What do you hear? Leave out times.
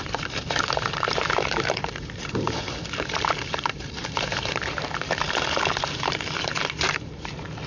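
Hands squeezing and breaking up a crunchy, crumbly lump of dirt in a bucket of muddy water: wet sloshing and splashing with dense, irregular gritty crackles.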